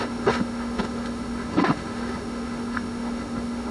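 A few short knocks and scrapes of a hand drywall tool worked against the drywall, the loudest about two seconds in, over a steady low hum.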